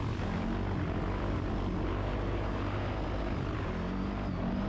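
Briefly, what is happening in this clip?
ATV engine running under load while driving through deep mud, its revs rising and falling several times.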